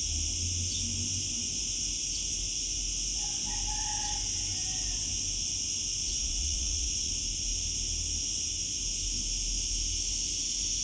Soundscapes > Nature
quick phone recording at the courtyard of a house in main town Rabat/Victoria, Gozo, Malta (2025-07-02_09-45-09)